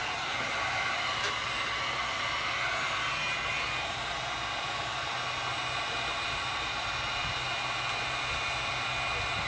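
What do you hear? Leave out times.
Heat gun blowing steadily, a constant rushing hiss with a low hum beneath it, as it warms a vinyl tint film to soften it for forming onto a mirror marker lens.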